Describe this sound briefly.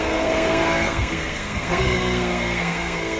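Porsche 718 Cayman GT4 Clubsport's 3.8-litre flat-six heard from inside the cockpit under hard acceleration.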